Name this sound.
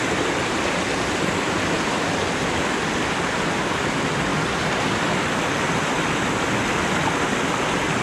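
creek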